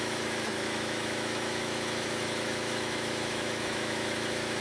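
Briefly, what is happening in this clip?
Old 11 HP Briggs & Stratton gas engine running at a steady speed, belted to an antique log splitter.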